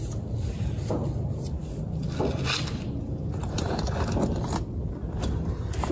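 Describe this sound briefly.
Scraping and rustling handling noise as a person shifts position under a tractor and handles the camera and a metal gearbox, with a few sharp clicks and knocks.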